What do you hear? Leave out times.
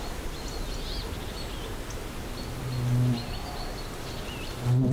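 Summer meadow ambience: flies buzzing close by in short passes, with small birds chirping faintly.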